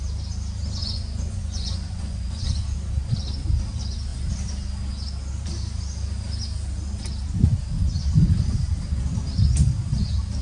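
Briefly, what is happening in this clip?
Outdoor forest ambience: faint high chirps of small birds or insects come and go over a steady low rumble.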